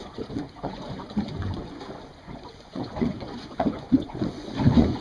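Wind on the microphone and water slapping against a small boat's hull, with irregular low knocks and rustles of handling on deck.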